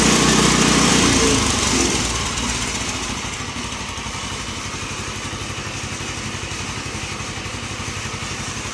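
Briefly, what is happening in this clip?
Small petrol engine running a belt-driven disk mill.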